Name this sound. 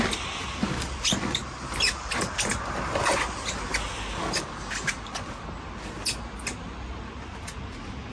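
knocking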